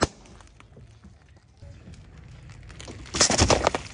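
A balloon pops with a single sharp bang under a car tyre about a quarter second in. Near the end, a water-filled plastic bottle crackles and bursts under the tyre, with a rush of splashing water over a low rumble of the rolling car.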